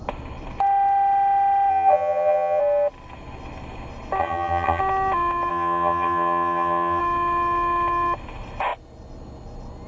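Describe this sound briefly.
Fire-dispatch two-tone paging tones over a radio: a first pair stepping from a higher steady tone down to a lower one.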